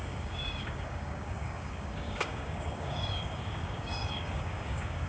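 A few faint, short, high bird chirps, about three of them, over a steady low background rumble and hiss, with one soft click midway.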